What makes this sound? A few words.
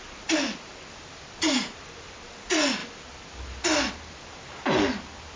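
human voice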